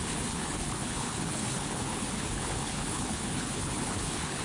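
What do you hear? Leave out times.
Steady factory-floor noise: a dense, even hiss and hum of machinery and ventilation that does not change.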